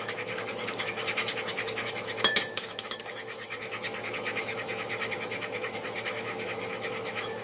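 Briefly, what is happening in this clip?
Eggs being beaten in a bowl: a utensil whisking rapidly, scraping and clicking against the bowl in fast, even strokes.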